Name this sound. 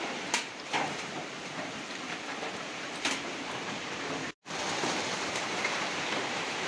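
water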